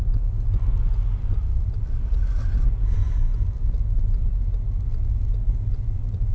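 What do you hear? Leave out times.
Steady low rumble of a car driving, engine and road noise heard from inside the cabin through the dashcam's microphone.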